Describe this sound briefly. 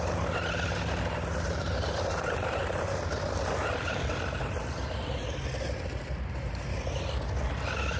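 XINLEHONG 9115 electric RC monster truck driving over dirt and gravel, its motor whining and its tyres crunching and scraping.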